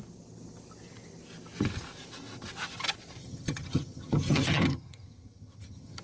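A 5/8-inch plywood board knocking and scraping against the boat's seats and ledges as it is lowered into the bow footwell gap, a sharp knock about one and a half seconds in and the loudest cluster of thumps about four seconds in as it drops into place.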